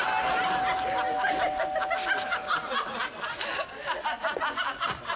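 Sitcom studio audience laughing after a punchline, the laughter loudest at the start and dying down over the next few seconds.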